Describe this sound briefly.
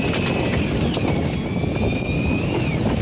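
Electric fishing reel's motor whining as it winds in line.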